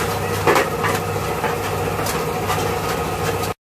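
Honda Future Neo GT's single-cylinder engine idling steadily with a thin steady whine and scattered light ticks. The mechanic puts the whine down to the cam chain tensioner. The sound cuts off abruptly near the end.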